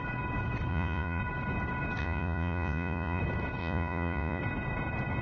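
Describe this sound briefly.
Union Pacific double-stack container train rolling past close by, a steady rumble of wheels on rail with a few faint clicks. Over it sits a steady high-pitched whine.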